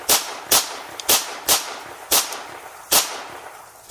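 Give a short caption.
CZ Scorpion EVO 3 9mm pistol-calibre carbine fired semi-automatically.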